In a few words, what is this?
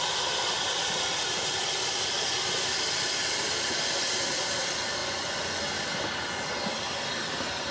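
steam locomotive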